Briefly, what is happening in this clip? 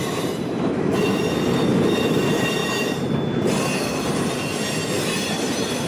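Intermodal freight train's well cars rolling past: a steady rumble of wheels on rail, laced with high-pitched wheel squeal that comes and goes.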